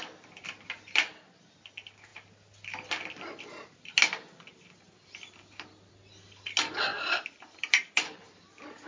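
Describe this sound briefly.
Toy blocks clacking and knocking irregularly as African grey parrots handle and drop them, with a few longer clattering runs.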